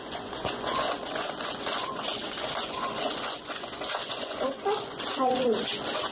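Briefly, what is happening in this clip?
Small plastic packet crinkling and rustling as it is opened by hand, with many small clicks as tiny plastic charms are handled and set down on a tabletop.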